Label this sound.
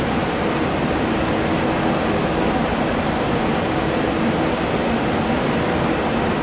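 jet engine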